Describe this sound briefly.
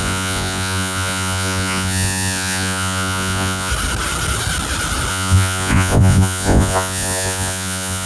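Steady background hiss and hum from the recording.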